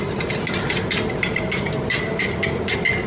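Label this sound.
whisk on glass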